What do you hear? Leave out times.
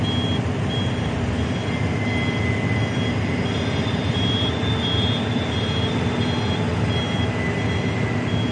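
Loaded dump truck's diesel engine running as it crawls over rough ground.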